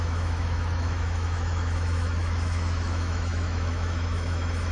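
Cabin noise of a Bombardier Dash 8-400 turboprop in flight: the steady low drone of its propellers under an even hiss, with no change throughout.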